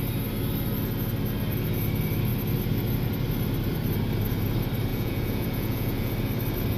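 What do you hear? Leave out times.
John Deere 4055 tractor's six-cylinder diesel running steadily under load, together with the drone of the PTO-driven New Holland forage chopper picking up and chopping wheat straw, heard from inside the tractor cab.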